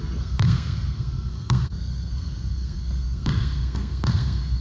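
Basketball bouncing on a hardwood gym floor, about five separate unevenly spaced bounces, over a steady low hum.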